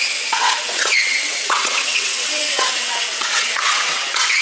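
Pickleball paddles striking a hard plastic ball in a fast doubles rally: a quick, irregular series of sharp pops.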